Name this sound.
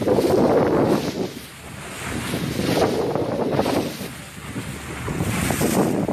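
wind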